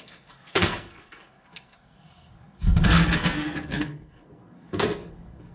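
Steel car-seat track bracket clanking as it is handled and set down on a metal workbench: a sharp knock about a second in, a louder, longer clatter around three seconds in, and another short knock near the end.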